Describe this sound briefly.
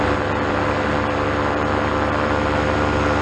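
Paramotor trike's engine and propeller running steadily in flight, heard from the trike seat.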